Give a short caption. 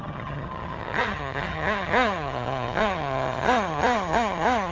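Kyosho Inferno Neo 1/8 nitro buggy's two-stroke glow engine running during break-in, close by, its pitch wavering up and down.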